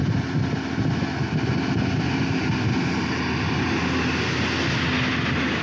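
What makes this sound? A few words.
truck engine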